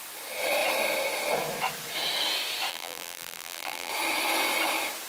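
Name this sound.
tweezers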